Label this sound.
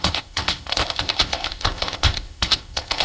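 keyboard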